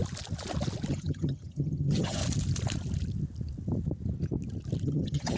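Small waves lapping and sloshing in the shallows, with wind rumbling on the phone's microphone and a stronger gust of noise about two seconds in.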